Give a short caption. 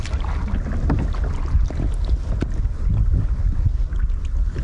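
Sea kayak paddling: a double-bladed paddle dips and splashes into calm sea water in repeated, irregular strokes, with wind rumbling on the microphone.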